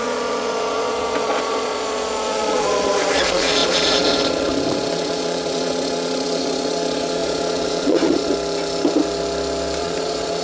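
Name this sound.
fuel pump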